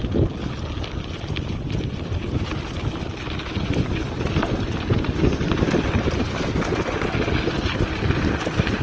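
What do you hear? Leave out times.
Bicycle tyres rolling over dry fallen leaves and a dirt path.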